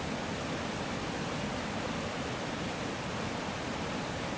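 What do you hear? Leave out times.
Fast-flowing creek water rushing over rocks: a steady, even rush that does not change.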